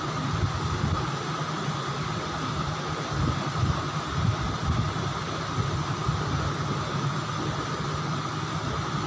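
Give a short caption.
Steady background hiss and hum, like a fan or machine running.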